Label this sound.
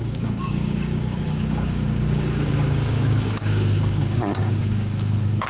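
vehicle engine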